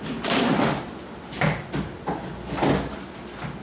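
Handling noise: a string of short knocks and rustles, the loudest about three seconds in, as objects are picked up and set down.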